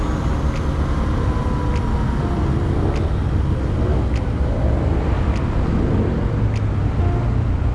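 An Aprilia RS 125 motorcycle being ridden: a steady rush of riding noise over the engine. Faint ticks repeat about every second.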